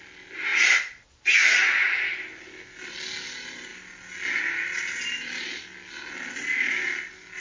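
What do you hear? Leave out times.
Lightsaber sound board playing the 'Nightstorm' sound font: a steady hum, swelling into a whoosh each time the blade is swung.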